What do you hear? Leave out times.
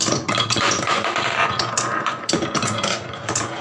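Marbles rolling and clattering along wooden marble-run tracks, including one circling a carved wooden funnel bowl.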